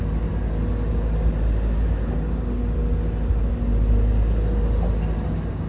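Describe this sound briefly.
Diesel engine of a Sumitomo SH210-6 hydraulic excavator running steadily under working load as it loads a dump truck. The engine note swells a little as it works.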